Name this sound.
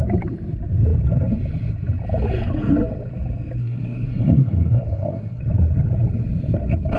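hull scrubbing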